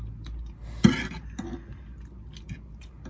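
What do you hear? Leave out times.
Eating sounds: soft chewing of noodles and scattered small clicks of forks against a metal saucepan.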